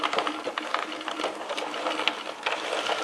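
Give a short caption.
Frozen aronia berries clattering in a dense, irregular rattle as they are poured from a metal tray into a glass jar.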